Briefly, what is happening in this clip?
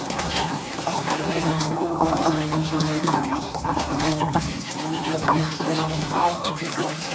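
Wooden pestle churning and grinding a wet, milky herbal mixture in a large ceramic mortar.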